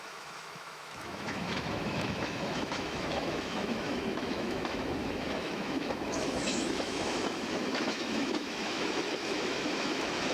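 Class 50 diesel locomotive's English Electric 16-cylinder engine working hard at close range, loud and steady. It comes in suddenly about half a second in, over the quieter sound of a moving train.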